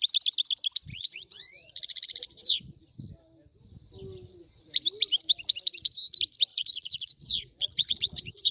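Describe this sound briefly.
European goldfinch singing: long runs of fast twittering notes, rapid trills and quick pitch glides.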